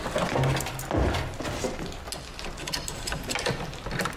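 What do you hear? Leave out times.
Irregular knocks, clicks and rustles of people moving and handling a door in a small room.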